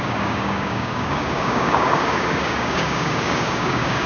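Steady traffic noise of a city street: an even, low rumble of road vehicles.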